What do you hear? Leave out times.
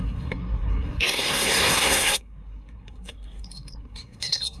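Metal tool work on a bolt with a flexible socket extension: a low steady rumble.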